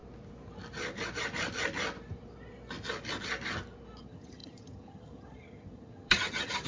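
Kitchen knife sawing back and forth through raw beef on a plastic cutting board: quick rasping strokes, about seven a second, in three bouts. The last bout, near the end, starts sharply and is the loudest.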